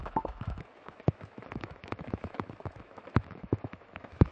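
Rain falling, with heavy drops tapping irregularly and sharply on a nearby surface, several taps a second.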